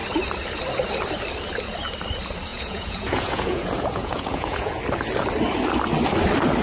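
Seawater lapping and trickling among the rocks of a seawall, with a few sharp clicks in the second half.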